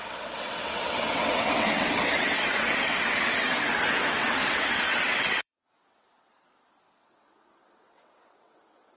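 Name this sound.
train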